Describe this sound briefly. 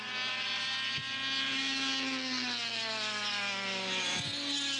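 Air-cooled two-stroke kart engines racing past, their buzzing pitch falling and rising again and again as the karts brake into corners and accelerate out.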